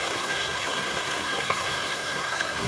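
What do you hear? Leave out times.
Underwater ambience through a diver's camera housing.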